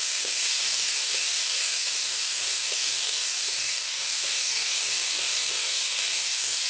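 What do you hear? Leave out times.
Chicken pieces sizzling in hot oil in a cast iron wok, a steady loud hiss with steam. The chicken is still a little wet from blanching. Light scrapes and taps of a spatula stirring it are scattered through.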